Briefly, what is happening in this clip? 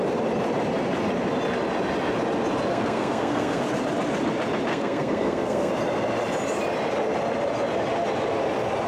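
Freight cars of a mixed manifest train rolling past close by: a loud, steady rumble of steel wheels on rail with scattered clicks and clatter from the wheels and cars.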